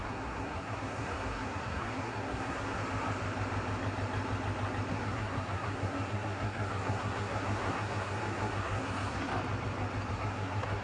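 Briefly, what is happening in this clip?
An engine idling steadily with an even low hum, with a few sharp clicks or knocks now and then.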